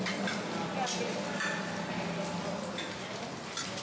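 A serving spoon scraping and clinking against a metal buffet tray as food is dished up. Underneath are a steady hiss and the murmur of diners.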